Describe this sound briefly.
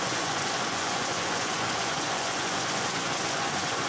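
Heavy rain from a passing storm cell pouring down in a steady, unbroken hiss.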